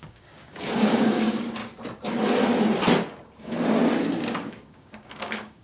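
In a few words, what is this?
scraping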